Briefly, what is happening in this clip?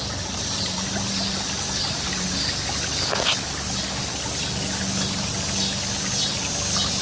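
Creek water trickling over rocks, under a steady, rapidly pulsing high trill of summer insects. A few sharp clicks or knocks stand out.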